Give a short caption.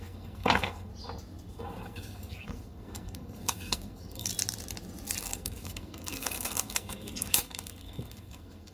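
Birds chirp faintly while a few light taps sound on a tabletop.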